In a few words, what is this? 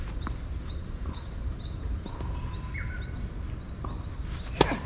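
tennis racket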